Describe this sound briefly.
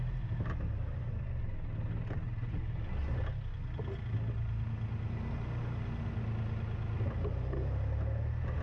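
Kubota compact tractor's diesel engine running steadily as the tractor drives over rough ground, with frequent rattles and knocks from the machine.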